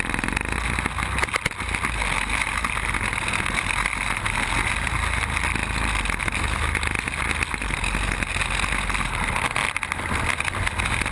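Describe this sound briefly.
Quad bike (ATV) engine running at speed, heard from a camera mounted on the bike, with a steady rush of wind and road noise.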